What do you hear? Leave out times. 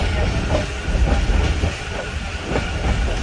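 Passenger train running along the track, heard from aboard: a steady low rumble with the wheels clattering over the rails.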